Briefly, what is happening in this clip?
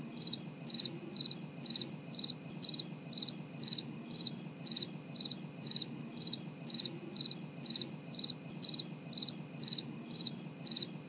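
An insect chirping steadily in a regular rhythm.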